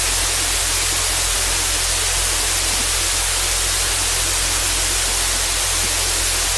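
Loud, steady static hiss with a low hum underneath, unchanging throughout, with no distinct sounds standing out from it.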